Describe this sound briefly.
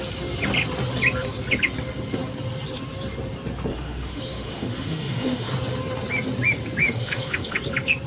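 Small birds chirping in quick runs of short repeated notes.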